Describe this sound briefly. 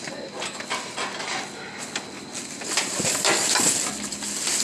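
Plastic trash bags crinkling and rustling as hands rummage through a dumpster, in several long bursts with small clinks and knocks.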